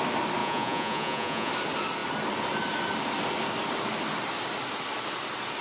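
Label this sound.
fire engine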